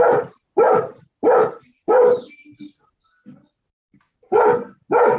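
A dog barking repeatedly, about one bark every two-thirds of a second: four barks, a pause of about two seconds, then three more.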